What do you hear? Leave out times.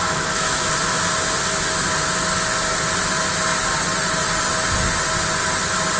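Steady, loud din of circular knitting machines running in a knitting mill: an even hiss with a constant hum beneath it.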